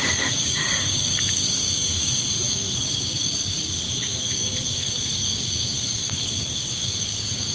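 Steady chorus of night insects such as crickets: an unbroken, high-pitched trilling at two pitches.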